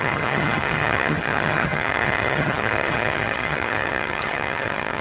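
McDonnell Douglas MD-80's twin rear-mounted Pratt & Whitney JT8D turbofans running at low taxi power: a steady whine over a low, uneven rumble, with no spool-up.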